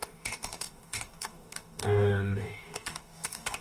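Typing on a computer keyboard: irregular keystroke clicks as text is entered. About halfway through there is a brief sound from the typist's voice, louder than the keys.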